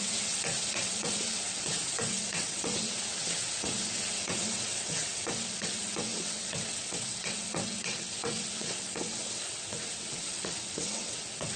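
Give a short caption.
Chopped onion and tomato sizzling in oil in a kadhai.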